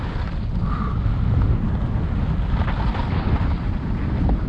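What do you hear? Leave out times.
Wind buffeting the microphone of a skier's action camera at speed, a steady low rush, with the hiss and scrape of skis sliding over packed, tracked snow.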